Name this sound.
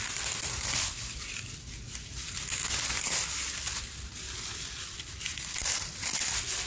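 dry grass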